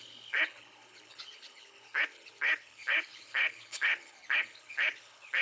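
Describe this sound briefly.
Mottled duck quacking.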